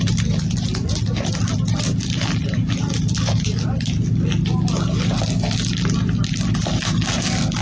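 Fingers picking and scratching at the plastic wrapping of a DVD case, a run of small irregular clicks and crinkles as the wrap resists coming open.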